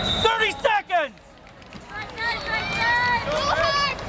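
Raised voices of spectators shouting at a freestyle wrestling match over crowd babble, with a brief lull about one and a half seconds in.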